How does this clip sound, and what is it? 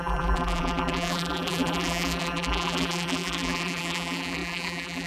Sound effects > Vehicles
Car driving 8
drive, engine, road, hervanta, car, outdoor, tampere